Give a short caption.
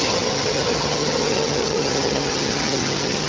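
Subway train pulling into a station: a loud, steady rumble with a whine that slowly falls in pitch as the train slows.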